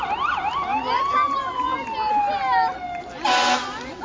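Emergency-vehicle siren: a quick up-and-down yelp, then a single wail that rises and slowly winds down. A short, loud horn blast follows near the end.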